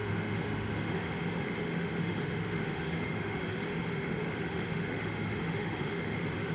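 A steady low hum over a constant background hiss, unchanging throughout, with no distinct events.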